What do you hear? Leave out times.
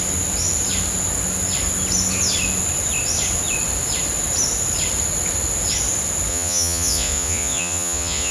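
Outdoor ambience of a steady, high-pitched insect drone, such as crickets or cicadas, with small birds giving short, high chirps again and again throughout.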